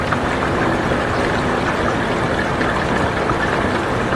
Soundscapes > Nature
Rain falling combined with water running on the ground, steady outdoor ambience.
ambience, outdoor, rain, running, storm, water, weather, wet